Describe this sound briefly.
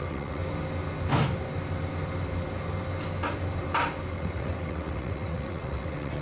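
Toyama Chiho Railway 14760 series electric train standing still at a station, its onboard equipment humming steadily with a held tone. A few short clicks and knocks come at scattered moments.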